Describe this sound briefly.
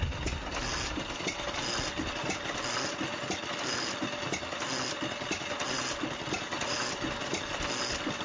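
Vintage single-cylinder stationary oil engine (hatsudōki) with twin spoked flywheels running steadily, with a regular beat of firing strokes over mechanical clatter.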